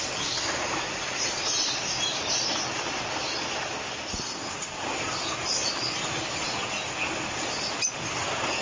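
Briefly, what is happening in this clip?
Small birds chirping in short, scattered calls over a steady background hiss.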